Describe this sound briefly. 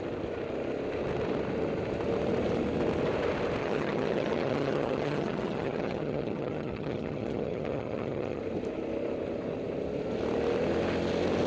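ATV engine running while riding down a rough, rocky trail, its note rising and falling gently with the throttle, over a rough rumble of tyres on loose rock.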